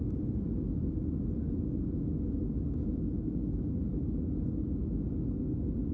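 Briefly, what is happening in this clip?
Steady low-pitched cabin noise inside a Boeing 737-800 during the climb, from its CFM56-7B turbofan engines and the airflow over the fuselage, heard from a window seat.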